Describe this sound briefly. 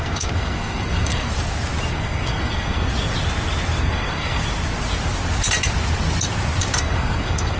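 Sharp metal clicks and clinks of hand tools and hardware as a broadfork's wooden handles are bolted to its steel frame, scattered irregularly, some in quick pairs, over a steady low background rumble.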